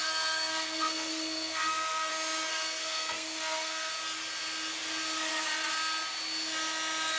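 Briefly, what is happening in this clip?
Plunge router running at speed, its bit cutting a lock mortise into the edge of a wooden door: a steady whine whose strength wavers as the bit is fed into the wood.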